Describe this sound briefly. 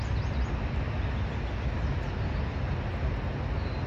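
Steady outdoor background rumble and hiss at a riverside, with a small bird chirping faintly in short bursts several times.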